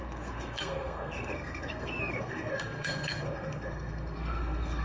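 Metal spoon stirring a coarse coconut sambal in a stone mortar, scraping and giving a few sharp clinks against the stone. Birds chirp in the background.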